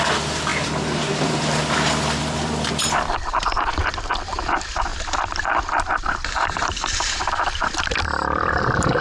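Steady low hum of the dive boat's engine with a few knocks on deck. Then choppy sea slapping and splashing against a camera held at the waterline. From about eight and a half seconds in, muffled underwater bubbling from divers' scuba exhaust bubbles.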